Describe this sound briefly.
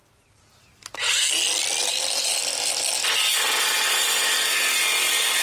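Hyper Tough 20-volt cordless 4-inch angle grinder cutting thick steel with a cut-off wheel: a harsh grinding hiss with a motor whine that shifts in pitch.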